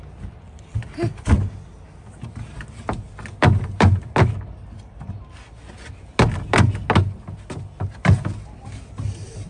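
Irregular knocks and thumps on a wooden playground play structure as a toddler climbs about on it, with the sharpest hits in clusters about one, three to four, and six to eight seconds in.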